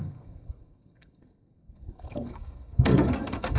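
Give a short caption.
A paddle working the water beside a small boat.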